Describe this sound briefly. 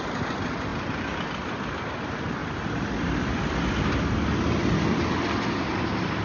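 Street traffic noise.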